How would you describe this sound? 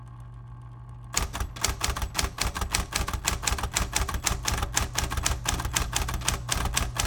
Sound effects > Other mechanisms, engines, machines
COMType Sears Electric Twelve, Repetitive Patterns ShaneVincent MKH416 20250519
Repetitive 3-stroke patterns on a Sears Electric Twelve typewriter. Microphone: Sennheiser MKH-416 Microphone Configuration: Mono Recording Device: Zoom H8 Handy Recorder